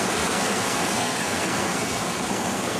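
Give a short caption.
Whitewater pouring through a mill weir's sluice and churning around a small boat, heard close up as a loud, steady rush.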